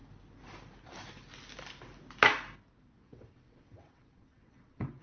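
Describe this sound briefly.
Metal spoon scraping and clinking against a bowl between mouthfuls, with small mouth and eating noises.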